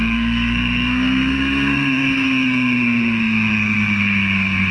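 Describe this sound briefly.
YCF 125cc four-stroke pit bike engine running hard on track, heard from a camera on the bike, its pitch climbing under throttle and dropping off into corners several times.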